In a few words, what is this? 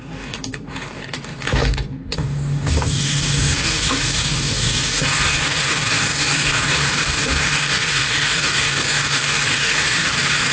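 frying meat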